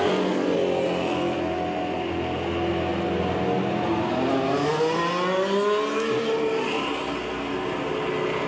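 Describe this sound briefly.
Formula One cars in a pit lane. Three short loud bursts come first.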